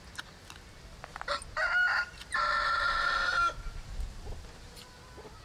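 A rooster crowing once, loud and close. A short opening phrase comes about two seconds in, then after a brief break a long held note that breaks off about a second later.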